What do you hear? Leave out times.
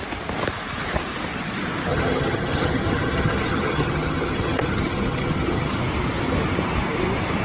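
Crickets and other night insects chirring steadily in a high, even chorus.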